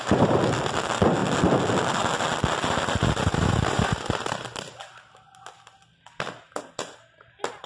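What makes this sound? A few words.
fireworks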